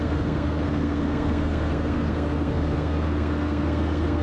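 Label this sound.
diesel engine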